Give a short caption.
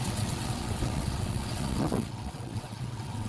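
Motorcycle engine of a becak motor, a motorcycle-sidecar taxi, running on the move, heard from inside the sidecar cab along with road noise.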